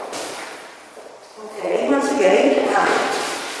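Dance shoes stepping and tapping on a hard hall floor in a large, echoing room, with a woman's voice speaking in the second half.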